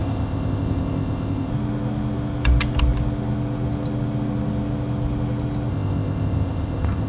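Scattered sharp clicks of a computer mouse and keyboard, mostly in pairs, with a cluster of three about two and a half seconds in, over a steady low electrical hum.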